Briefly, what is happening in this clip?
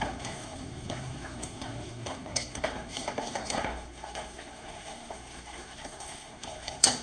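A spoon stirring a glaze in a stainless steel saucepan, clinking and scraping against the pan's sides in irregular small ticks.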